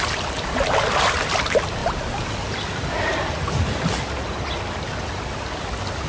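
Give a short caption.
Hands scooping water from a stone trough and splashing it onto a face.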